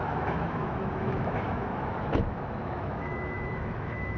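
Kia K5 GT-Line idling with a steady hum, with a sharp click about two seconds in and a thin steady high-pitched tone coming in past the middle.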